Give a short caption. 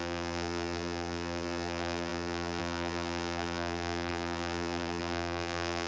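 Lovol 1006TANG six-cylinder gas engine of an 80 kVA biogas generator set running steadily.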